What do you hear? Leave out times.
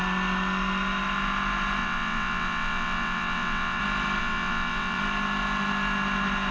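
Suzuki GSX-R sport bike's inline-four engine running at a steady pitch while being ridden.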